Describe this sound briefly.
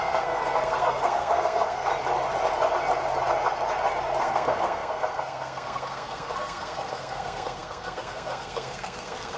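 N gauge model train running on the layout's track: a model ED19 electric locomotive hauling TOMIX Wamufu 100 freight wagons, its wheels and motor making a steady running noise.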